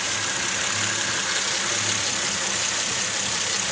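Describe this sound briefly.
Mazda 626 V6 DOHC 24-valve engine idling roughly, heard from over the open engine bay, with an uneven low pulsing.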